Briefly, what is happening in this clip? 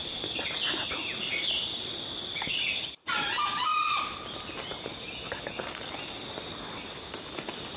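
Dawn forest birdsong: many small birds chirping over a steady high insect drone.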